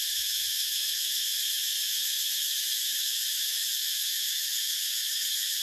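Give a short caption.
Cicadas singing in a continuous, shrill, high-pitched drone.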